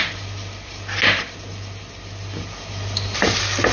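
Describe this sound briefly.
A knife chopping potato on a wooden cutting board, a few sharp knocks.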